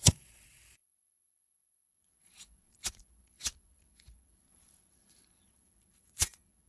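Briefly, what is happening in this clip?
Bic disposable lighter being flicked: a string of about eight sharp clicks of the thumb on the flint wheel at uneven intervals.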